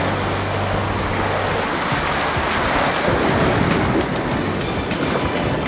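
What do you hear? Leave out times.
Whitewater rushing and splashing around a kayak running a rapid: a loud, steady roar of water.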